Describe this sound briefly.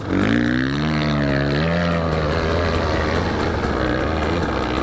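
KTM off-road motorcycle engine revving hard under load on a steep sand climb, its pitch rising and falling repeatedly with the throttle.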